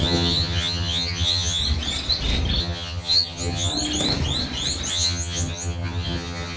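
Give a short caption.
Caged finches chirping.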